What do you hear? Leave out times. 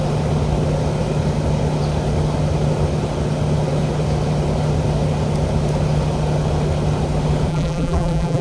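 Steady low hum and rumble of a running engine, with a constant low tone and no change in speed.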